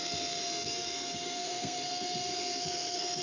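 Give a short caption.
Electric motor and gear train of a freshly overhauled Märklin H0 locomotive chassis running on rolling-road test rollers.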